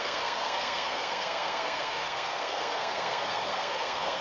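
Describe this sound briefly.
Container freight train passing at speed: a steady rush of wagon wheels on the rails with no break.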